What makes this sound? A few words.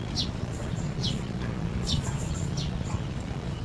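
sunbird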